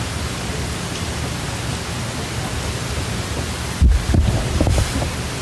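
Steady low hum of room tone, with a dull low thump about three and a half seconds in and a few softer knocks just after it.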